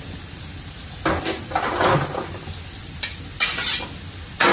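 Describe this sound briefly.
Metal spatulas scraping across the steel top of a Blackstone griddle in many irregular strokes, gathering up cooked cauliflower rice, chicken and corn.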